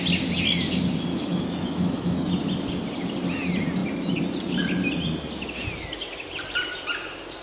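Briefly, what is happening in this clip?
Many birds chirping and calling at once, short overlapping notes that come in waves.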